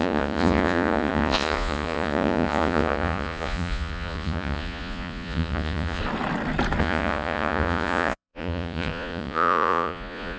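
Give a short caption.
Mountain bike rolling down a dirt trail: tyres on loose ground and the bike rattling, with wind buffeting the microphone.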